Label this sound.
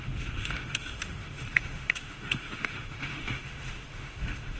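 wind noise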